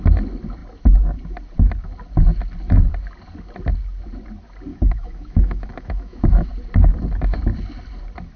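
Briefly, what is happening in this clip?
Water rushing and slapping against the wooden hull of a wa'apa outrigger canoe under sail through choppy water.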